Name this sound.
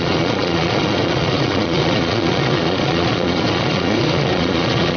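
lathe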